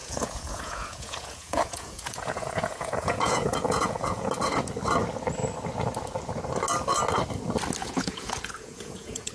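Metal spoon clinking and scraping against a steel wok while stirring, then the wok's metal lid clanking into place, with a pair of sharp knocks about seven seconds in.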